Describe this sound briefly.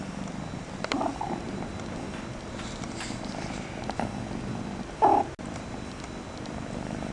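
Persian kitten purring.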